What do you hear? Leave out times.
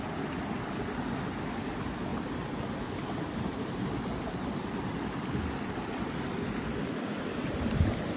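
Muddy storm runoff rushing steadily down a small woodland stream channel, its flow swollen by hurricane rain.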